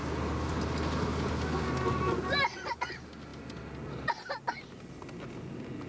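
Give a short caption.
Road and engine noise heard inside a moving car.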